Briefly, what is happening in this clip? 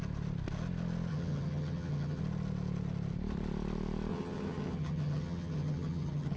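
KTM Duke 250 single-cylinder engine's exhaust heard close up while riding, its pitch rising and falling.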